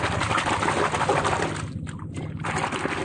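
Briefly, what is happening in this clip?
Foamy, muddy water splashing and sloshing as a hand rapidly scrubs a plastic toy motorcycle under the surface. It comes in two spells.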